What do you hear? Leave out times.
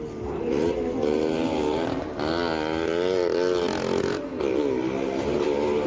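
Motorcycle engine revving hard as it rides round the steep wall of a well-of-death drum.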